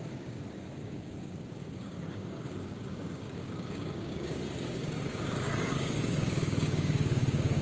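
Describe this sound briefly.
Street traffic on a narrow road.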